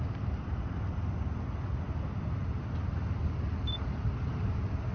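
Steady low rumble of wind buffeting the phone's microphone, with a brief thin high chirp about four seconds in.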